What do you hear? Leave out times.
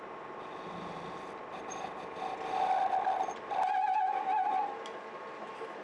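Metal lathe starting with a clunk and running steadily, the chuck spinning a Tesla Model S steel half-shaft.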